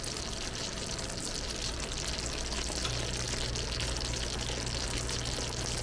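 Apple slices simmering in butter and brown-sugar syrup in a skillet: faint, steady bubbling and light crackle. A faint low hum comes in about two and a half seconds in.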